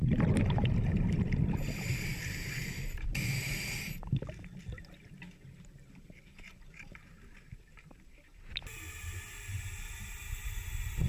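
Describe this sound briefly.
Scuba diver breathing through a regulator underwater.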